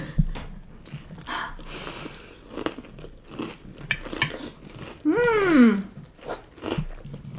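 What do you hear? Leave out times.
Close-miked chewing and crunching of a mouthful of salad, in short irregular bites.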